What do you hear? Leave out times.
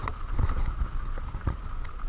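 Mountain bike rolling over a rocky dirt track: a steady low rumble of tyres on dirt and gravel, with irregular knocks and rattles as the bike jolts over stones.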